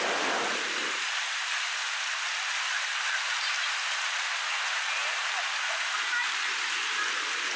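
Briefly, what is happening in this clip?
Rushing water of a shallow, rocky river, a steady hiss of rapids.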